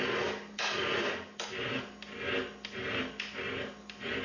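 Hand file rasping back and forth across the curved edge of an aluminum blank in steady strokes, about two a second.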